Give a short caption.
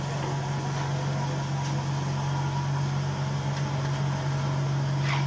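Concrete vibrator table running with a steady low hum as it shakes wet concrete settling into paver moulds.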